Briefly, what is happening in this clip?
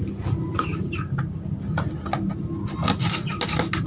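Steady high trill of crickets with scattered small clicks and knocks.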